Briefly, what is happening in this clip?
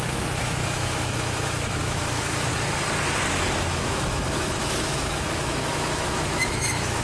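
Motorcycle engine running at a steady cruise, heard from on the bike, over a constant rush of wind and road noise.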